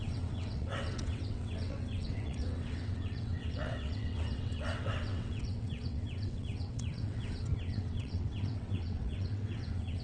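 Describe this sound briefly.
Outdoor ambience.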